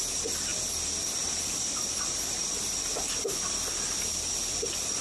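Crickets keeping up a steady high-pitched trill, with a few short slurping and clicking sounds of someone eating from a bowl with chopsticks; the sharpest comes about three seconds in.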